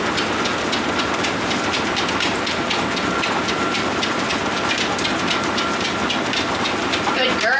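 Horizon treadmill running steadily with a faint motor whine, the belt carrying a trotting dog whose paws tap on it in a quick, even rhythm of a few steps a second.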